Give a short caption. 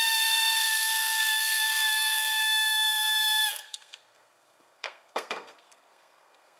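Air ratchet spinning off the two 10 mm nuts that hold the engine's plastic top cover.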